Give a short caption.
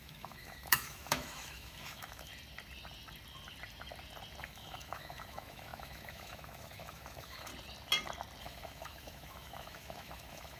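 Metal ladle stirring a stainless steel pot of simmering chicken stew: a steady low bubbling with a handful of sharp clinks as the ladle knocks the side of the pot.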